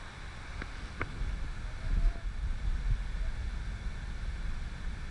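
Wind buffeting an action camera's microphone: an uneven low rumble that rises and falls in gusts, with a couple of faint clicks about a second and a half and a second in.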